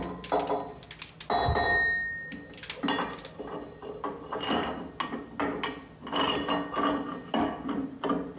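Steel milling-machine spindle being slid through its housing and the drive pulley: a string of metal clinks and knocks, the loudest a little over a second in with a brief ringing tone.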